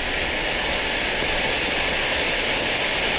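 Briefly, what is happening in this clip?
Two Jorge smoke fountains burning with a steady hiss of escaping smoke.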